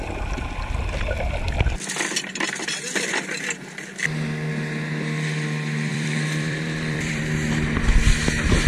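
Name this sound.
outboard motor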